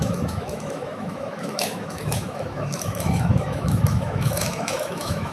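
Hands handling a plastic earbud charging case: scattered small clicks and scratching of plastic under the fingers, with a few sharper clicks around the middle.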